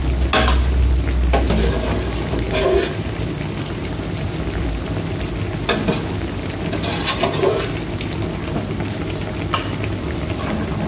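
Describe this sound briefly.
Slices frying in shallow oil in an aluminium wok, a steady sizzle. Scattered sharp metal clinks of a ladle and spatula against the aluminium pot and wok cut through it.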